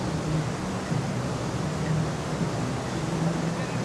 graz iv. - an der mur
an der mur